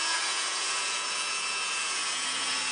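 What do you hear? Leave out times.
A few scattered knocks and clatters from handling and clamping a glued-up board.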